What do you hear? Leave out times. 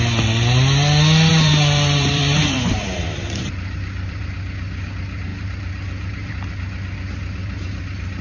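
Chainsaw running at high revs, its pitch sagging and picking up again as it works through wood.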